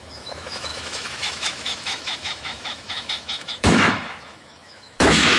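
Side-by-side double-barrelled shotgun fired twice, about three and a half seconds in and again about a second and a half later, each shot trailing off over a second. Before the shots, a rhythmic pulsing of about five beats a second grows louder.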